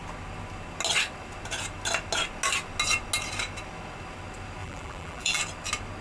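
A metal spoon scraping and clinking against a steel bowl while cooked minced meat is spooned out. There is a run of quick scrapes and clinks from about half a second in, then a few more near the end.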